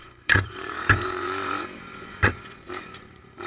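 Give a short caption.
Off-road motorcycle engine running and revving up and down as the bike picks its way along a rough trail, with frequent sharp knocks, scrapes and rattles as the bike jolts over rocks and ruts.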